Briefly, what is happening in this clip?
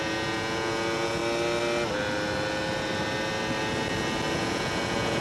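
Honda CBR1000RR's inline-four engine pulling hard at full throttle over heavy wind rush, its pitch climbing steadily toward top speed.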